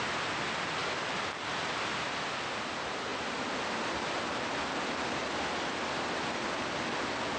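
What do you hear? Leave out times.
Water rushing down from a concrete reservoir dam: a steady, even rush like a waterfall.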